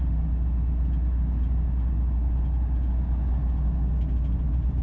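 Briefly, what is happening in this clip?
Inside the cab of a semi truck at highway speed, loaded to about 80,000 pounds: steady diesel engine and road drone with a heavy low rumble. The engine's hum shifts in pitch a few times.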